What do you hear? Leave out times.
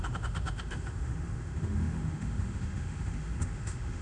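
Car cabin road noise from a passenger seat: a steady low rumble of engine and tyres.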